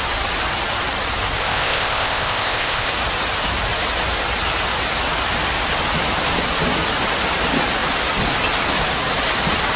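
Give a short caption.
Steady rainfall hissing.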